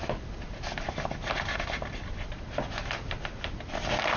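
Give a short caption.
Handmade paper blind bag being squeezed and pulled open by hand: irregular crinkling and tearing of paper.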